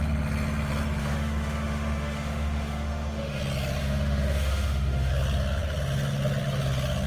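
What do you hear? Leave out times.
Bobcat S175 skid-steer loader's diesel engine running steadily as the machine drives about.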